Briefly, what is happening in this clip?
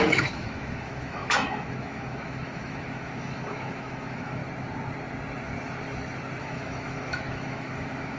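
A crawler crane drops its dynamic-compaction weight in free fall. The hoist winch whines, rising in pitch as the weight speeds up.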